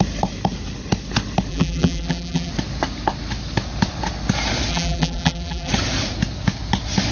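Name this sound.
mortar and pestle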